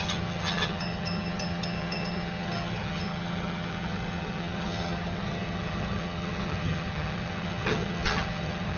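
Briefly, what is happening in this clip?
Steady electrical hum throughout, with a few light knocks and clinks as the wire-hung axles are handled in a plastic bucket of acid.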